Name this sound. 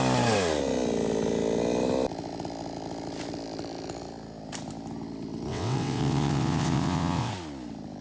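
chainsaw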